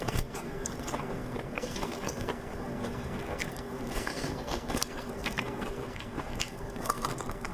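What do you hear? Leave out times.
Close-up eating sounds: biting into and chewing glazed braised meat, with many short wet smacks and crunches. A steady low hum sits beneath.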